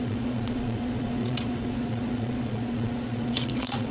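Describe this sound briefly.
Small metal clicks and clinks as aluminum suppressor K-baffles are handled and fitted together one after another, irregularly spaced, with a few louder clicks. A steady low hum runs underneath.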